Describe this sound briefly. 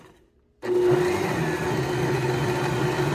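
Blendtec blender motor blending kava powder into water on a Medium High cycle.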